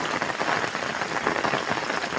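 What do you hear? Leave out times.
Steady rain falling on soaked ground and standing water.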